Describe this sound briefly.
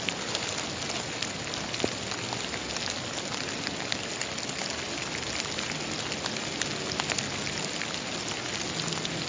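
Steady light rain.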